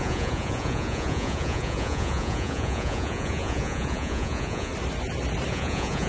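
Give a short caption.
Floodwater rushing across a street: a steady, loud, even rush of water.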